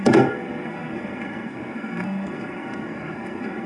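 A single sharp click about a third of a second in as the CB transmitter is keyed into the four-pill base amplifier, then a steady low hiss while it stays keyed.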